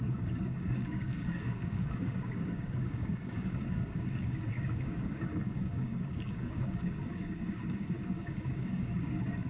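Wet stick-welding arc burning underwater: a continuous rough, crackling buzz with no breaks, heard through the water.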